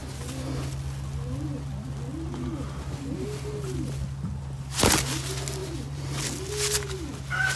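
Pigeons cooing: a steady run of low coos, each rising and falling, a bit more than one a second, over a steady low hum. One sharp knock about five seconds in is the loudest sound.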